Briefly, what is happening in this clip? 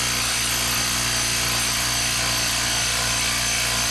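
Hilti brushless cordless impact driver hammering continuously as it drives a lag screw into a wooden log through a socket on a hex adapter.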